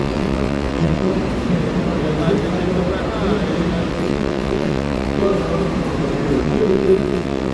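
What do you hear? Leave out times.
Diesel engine of a double-decker coach running steadily as the bus manoeuvres, with voices in the background.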